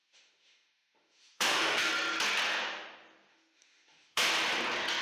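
Two loud hammer blows on a wooden plank and plywood stand, about three seconds apart, each ringing on for about a second.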